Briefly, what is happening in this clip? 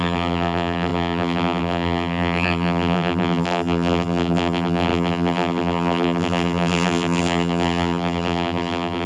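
Container wagons of a freight train rolling past: a steady rumble of steel wheels on rail with scattered clicks over rail joints and a faint wheel squeal on the curve.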